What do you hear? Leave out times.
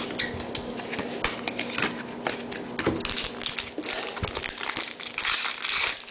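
Foil trading-card pack wrapper crinkling and tearing as it is ripped open by hand.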